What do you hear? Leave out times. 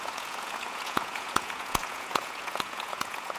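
Audience applauding: a steady patter of many hands.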